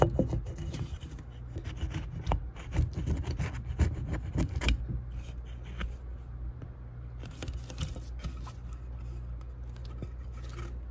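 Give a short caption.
Brim and support material being rubbed, scraped and snapped off a black PLA 3D-printed part by hand.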